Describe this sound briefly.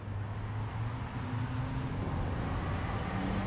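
Downtown street traffic.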